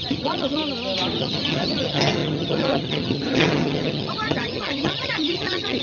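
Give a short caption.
A large mass of baby chicks peeping without pause, a dense high-pitched chirping, over a crowd of people talking, with a few knocks and clatters from baskets and boxes being handled.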